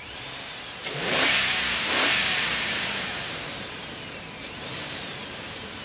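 Small electric motor of an RC dump truck whining as it tips its loaded bed, the whine sliding slowly down in pitch. A loud rushing swell with a sweeping pitch about half a second in.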